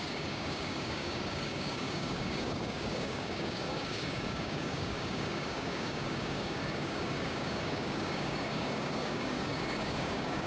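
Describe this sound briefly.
Jet engines of an Airbus A320 airliner running as it rolls along the runway: a steady, even rush with a faint high whine held at one pitch.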